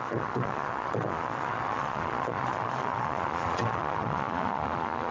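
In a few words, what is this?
tool handling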